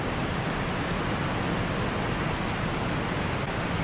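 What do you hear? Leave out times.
Waterfall and fast-flowing stream water rushing, a loud steady noise that never changes.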